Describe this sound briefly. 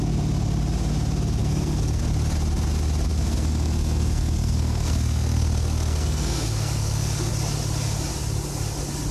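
Ski boat engine running hard under the load of towing two riders, with the steady rush of wind and churning wake.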